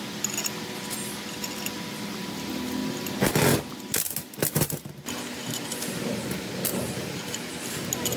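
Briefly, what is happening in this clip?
Metal tools and differential parts clinking and knocking on a workbench.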